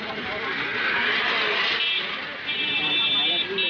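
Street traffic with a vehicle passing close by, then a high-pitched vehicle horn honking: a short toot about two seconds in, a longer blast, and another near the end. Voices murmur underneath.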